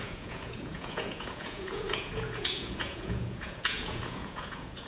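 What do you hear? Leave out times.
Close-up mouth sounds of a person eating boiled dumplings: biting and chewing with wet lip smacks and small clicks.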